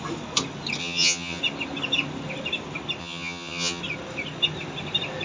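Small caged parrots chattering with a steady stream of short, rapid high chirps, broken by a few sharp clicks.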